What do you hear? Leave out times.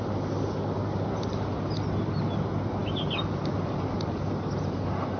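ATR 72-600 turboprop droning steadily on its landing approach, a low, even propeller hum.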